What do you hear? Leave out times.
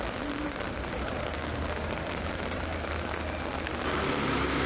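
Steady rain falling on wet paving stones.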